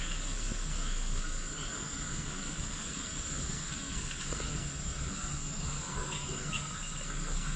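Tropical forest insect chorus: a steady high-pitched insect drone with a rapidly pulsing lower chirping beneath it, and a few short chirps here and there.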